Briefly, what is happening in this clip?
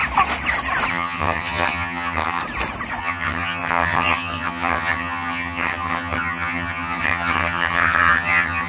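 A large flock of month-old broiler chickens clucking together in a dense, steady chatter of many overlapping calls.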